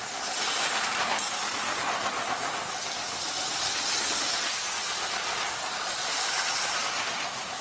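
LEGO 7939 cargo train running along plastic track, its electric motor and wheels making a steady hissing whir with no distinct clicks.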